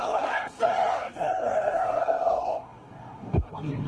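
A small group of young people yelling together, ending in one long held shout that breaks off about three seconds in.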